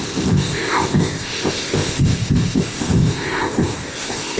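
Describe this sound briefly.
Richpeace automatic folding KN95 mask production line running: a steady mechanical clatter and hiss.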